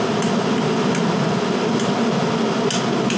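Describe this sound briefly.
Irregular sharp ticks of seeds being picked at and cracked on a wooden tree stump by animals feeding there.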